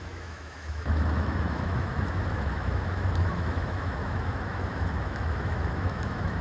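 Muddy floodwater rushing and churning in a fast torrent, a steady rushing noise with a low rumble that jumps sharply louder about a second in.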